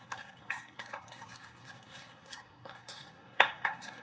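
A spoon stirring thick chickpea-flour batter in a stainless steel bowl: irregular wet scrapes and light clinks of the spoon against the bowl, with one louder knock about three and a half seconds in.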